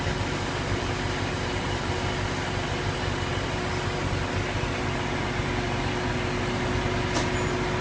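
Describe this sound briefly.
A crane's engine running steadily at idle as it holds a suspended load, giving a continuous hum.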